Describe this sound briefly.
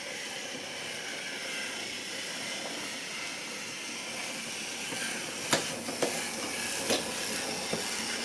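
Steady rushing noise throughout.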